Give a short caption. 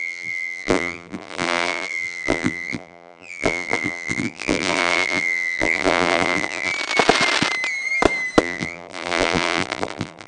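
Fireworks finale: a rapid, near-continuous run of aerial shell bursts with sharp bangs and crackling hiss.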